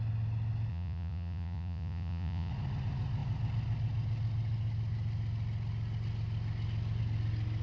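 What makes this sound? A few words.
freight train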